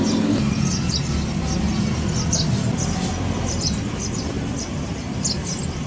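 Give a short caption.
Small birds chirping in quick, repeated high notes.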